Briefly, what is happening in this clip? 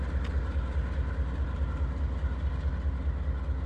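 Canadian Pacific diesel locomotive's engine running with a steady low rumble as the coal train moves slowly by, growing gradually quieter.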